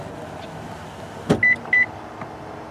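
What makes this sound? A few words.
power seat motor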